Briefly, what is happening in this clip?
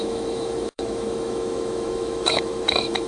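Sharp clicks of a computer mouse and keyboard being used.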